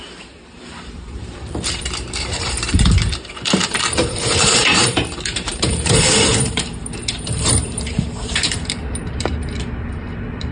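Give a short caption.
A window roller shade being pushed up by hand: a dull thump.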